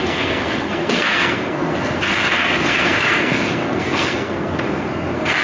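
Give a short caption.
Scattered soft scrapes and rustles of hands at work on a table.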